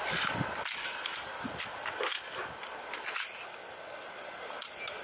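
Zastava CZ999 Compact pistol being reassembled by hand: a scattered series of sharp metal clicks and clacks as the slide is fitted back onto the frame and locked into place, over a steady faint high hiss.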